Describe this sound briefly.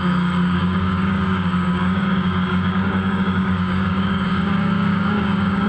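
DJI Phantom quadcopter's electric motors and propellers, heard from the camera mounted on the drone in flight: a loud, steady buzzing hum.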